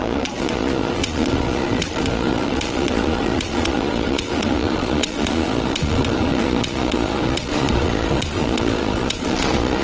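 DC TIG welding arc from a Taiwan Power TIG-200ADP inverter welder, run unpulsed and burning steadily with a constant hum and a crackle of sharp ticks, a few each second.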